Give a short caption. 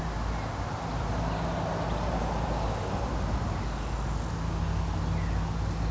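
Steady background ambience: a low hum and rumble.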